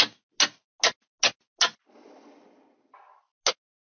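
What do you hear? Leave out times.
Small magnetic balls clicking sharply as they snap onto a block of other magnetic balls, one after another.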